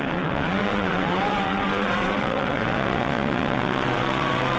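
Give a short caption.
Single-cylinder two-stroke 50cc Puch Maxi moped engine running hard at high revs, heard onboard. It is loud and steady, its pitch dipping and recovering now and then.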